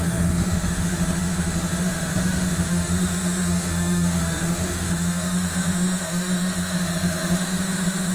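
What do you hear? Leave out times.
Motors and propellers of a LaTrax Alias hobby quadcopter, heard from the action camera strapped to its frame, running in flight as a loud, steady, even-pitched buzz.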